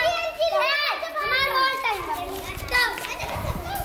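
Several children's high-pitched voices shouting and calling out, often over one another.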